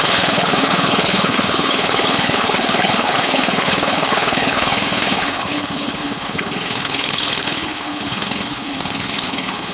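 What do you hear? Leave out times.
Small gasoline engine of a mini bike running under way, its pitch rising and falling with the throttle.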